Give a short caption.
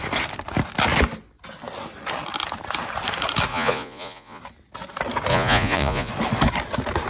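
Paper wrapping and a cardboard box crinkling, rustling and scraping as action figures are pulled out of their packaging. The handling is irregular, with sharp crackles and a few short pauses.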